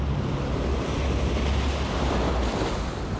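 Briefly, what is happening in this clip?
Waves washing onto a beach, a steady rush of surf, with wind buffeting the microphone.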